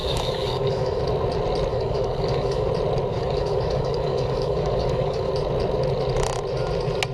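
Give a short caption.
Steady wind and tyre rumble picked up by a camera mounted on a moving road bike.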